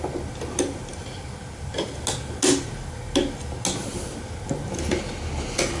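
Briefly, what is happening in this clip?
Hard plastic parts of a Takara Tomy Masterpiece Beast Wars Megatron figure clicking and knocking as they are handled and pushed together while a tab is forced into place. The clicks are sharp and irregular.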